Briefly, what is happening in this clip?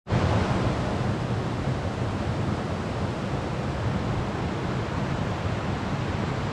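Slow river water flowing, a steady rushing noise.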